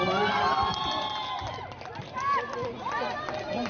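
A volleyball crowd shouting and cheering: many high voices overlap for the first second and a half, then a few scattered shouts follow.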